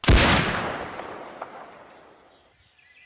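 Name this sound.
gunshot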